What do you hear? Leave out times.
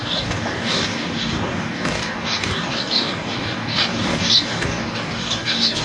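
Zebra finches calling with short, high chirps at irregular intervals, several in quick succession at times, mixed with the flutter of wings as birds flit about the cage.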